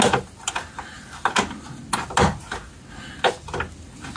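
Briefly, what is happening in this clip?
Scattered sharp clicks and light metallic knocks as a brake hose's metal end fitting is handled and worked into a homemade metal bracket.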